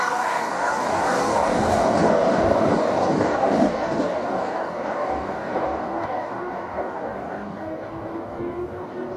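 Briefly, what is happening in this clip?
South West Trains Class 444 Desiro electric trains on the line at the station.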